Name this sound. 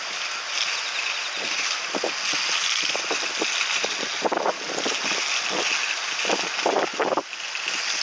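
wind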